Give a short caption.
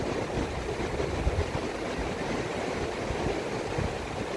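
Steady rush of waves breaking on a beach, with wind buffeting the microphone in uneven low gusts.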